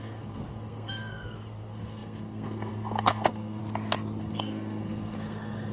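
A young kitten, about four and a half weeks old, mewing: one short, high mew about a second in and a fainter one later. A few sharp taps come about three seconds in.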